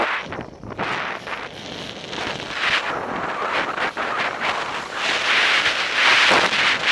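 Wind rushing over the microphone of a camera worn by a downhill skier, mixed with the hiss and scrape of skis on packed snow. It grows louder from about five seconds in.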